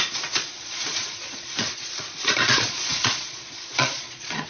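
Scattered knocks and clicks of hands handling a stainless-steel centrifugal juicer's lid, over a faint steady hum; the juicer's motor is not running.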